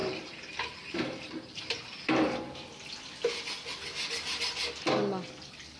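Metal ladle knocking against a stainless-steel cooking pot about five times, each clank ringing briefly, the loudest about one and a half seconds in, with liquid being stirred in between.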